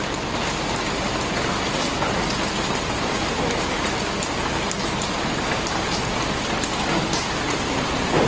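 Steady rain falling on a wet tiled patio and garden, a continuous even hiss with scattered drips.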